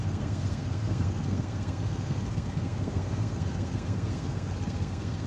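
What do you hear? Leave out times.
Fishing boat's engine running steadily at a constant speed, a low, even drone, over the continuous rush of water spray and wash along the hull.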